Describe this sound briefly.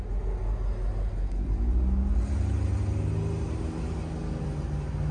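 1965 Pontiac Bonneville's V8 engine accelerating.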